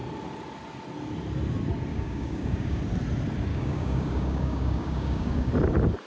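Motorcycle riding through slow town traffic: a low, uneven wind rumble on the microphone over engine and road noise. It grows louder toward the end, then cuts off abruptly.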